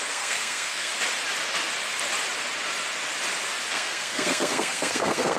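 Horseshoe Falls at Niagara, a steady, even rush of water pouring over the brink. About four seconds in, gusts of wind buffet the microphone in uneven rumbles that become the loudest sound.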